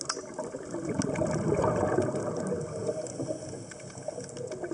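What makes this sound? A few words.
scuba bubbles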